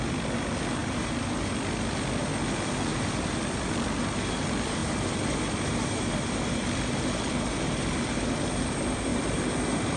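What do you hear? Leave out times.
Small turbine medical helicopter running on the ground: a loud, steady rush of engine and rotor with a thin high whine over it.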